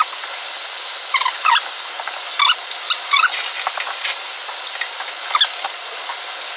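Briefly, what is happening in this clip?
Nylon webbing straps of a shoulder-mount harness squeaking and scraping through plastic buckles and slides as they are pulled and adjusted. The short squeaks come irregularly, a dozen or so, with a few small clicks among them.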